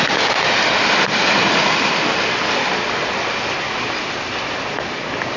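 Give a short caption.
Sea surf washing, a steady rushing that slowly eases off.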